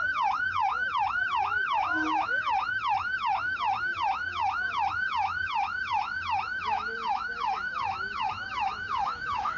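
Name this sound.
siren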